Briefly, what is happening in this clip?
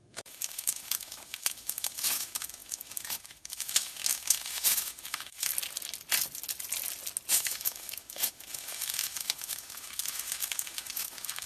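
Hands squishing and pulling slime studded with crunchy add-ins: scattered sharp pops and crackles over a faint steady hum.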